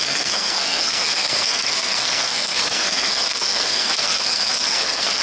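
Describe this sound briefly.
Rainforest ambience: a steady, high-pitched insect drone over the light patter of rain, with a few faint, brief calls here and there.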